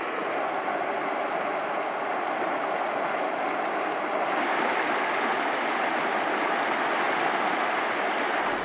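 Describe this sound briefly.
A clear mountain river running over rocks and shallow riffles: a steady rush of water.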